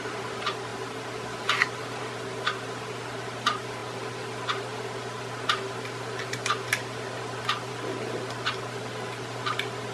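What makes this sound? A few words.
clock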